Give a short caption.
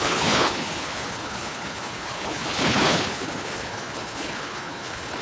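Small Gulf of Mexico surf breaking and washing over the shallows.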